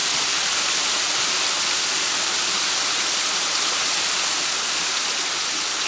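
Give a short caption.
Water rushing through the sluices of a river lock.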